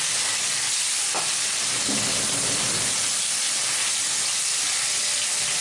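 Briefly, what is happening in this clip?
Turmeric-coated hilsa steaks frying in hot mustard oil in a kadai.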